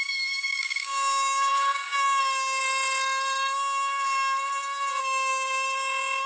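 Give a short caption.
Aluminum tape being peeled off a plastic part, a faint hiss with small crackles.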